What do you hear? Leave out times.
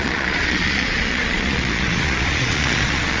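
Road traffic noise: a steady rumble and hiss.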